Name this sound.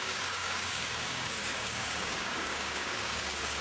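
rain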